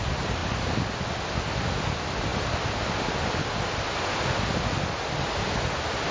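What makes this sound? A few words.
rushing noise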